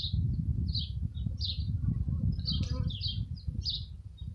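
A small bird chirping over and over in short, high notes, about two a second, over a low rumble.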